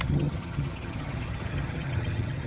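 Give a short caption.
A 2019 Ford Fusion's engine idling steadily just after being started, heard from over the open engine bay, with irregular low rumbling over it.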